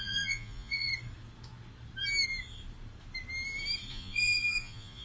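A young southern crested caracara giving a series of short, high, thin begging calls, roughly one a second, while being hand-fed.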